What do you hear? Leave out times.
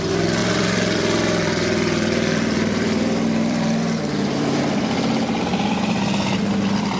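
V8 engine of a Ford Ranger mud truck with open headers running loud, revving up and down as the truck drives through the mud pit.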